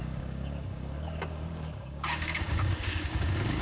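Motorcycle engine running at low speed with a steady low note as the bike rolls over gravel. There is one sharp click partway through. About two seconds in, road and wind noise rise as the bike picks up speed.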